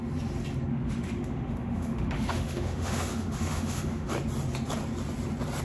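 Person eating seafood: soft, scattered small squishy clicks of chewing and handling food, over a steady low hum.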